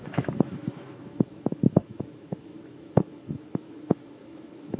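Handling noise on a handheld phone's microphone: scattered clicks and soft knocks, with a short burst of rumbling thumps about four and a half seconds in.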